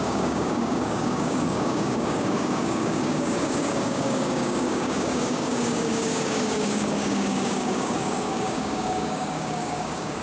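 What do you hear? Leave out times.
Zürich tram running along its rails, heard from inside.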